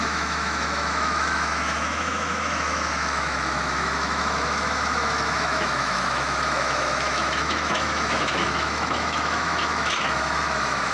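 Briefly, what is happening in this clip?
Daewoo wheeled excavator's diesel engine running steadily while the boom and bucket dig, with a steady high whine over the engine drone.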